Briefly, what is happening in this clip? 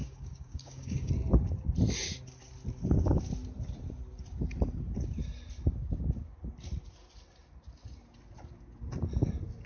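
Two dogs play-fighting: growling and scuffling in bursts, with short lulls between bouts.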